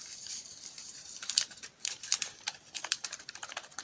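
Foil seasoning sachet crinkling in quick, irregular crackles as it is squeezed and shaken out over a cup of instant noodles.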